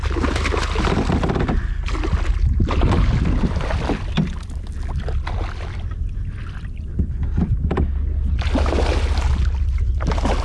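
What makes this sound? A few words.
fish splashing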